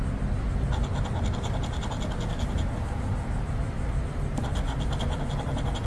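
A metal coin scratching the coating off a paper scratch-off lottery ticket in quick, rapid rasping strokes, with a short lull a little past halfway.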